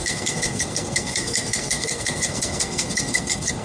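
Glass spice jar of dried basil shaken over a bowl, ticking in quick, even clicks about five a second that stop shortly before the end.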